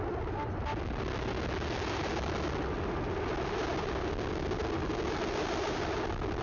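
Contemporary chamber quartet of violin, saxophone, accordion and percussion holding a loud, steady wall of noise-like sound with no clear notes.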